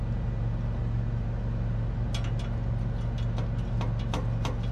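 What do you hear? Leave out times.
Tractor diesel engine idling steadily behind a hitched grain drill.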